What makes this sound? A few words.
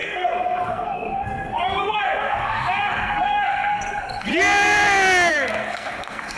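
sneaker squeak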